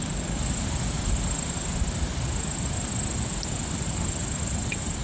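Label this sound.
insect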